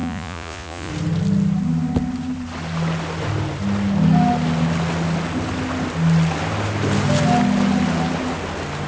Istarska obala, Zadar, Croatia - sea organ